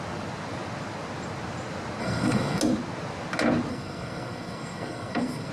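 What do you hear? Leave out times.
Metal rip fence of a Black & Decker Firestorm table saw being set onto the saw's table and worked against the front rail.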